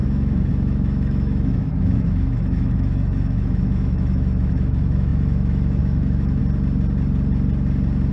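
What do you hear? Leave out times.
Bus engine idling, heard from inside the passenger cabin as a steady low drone.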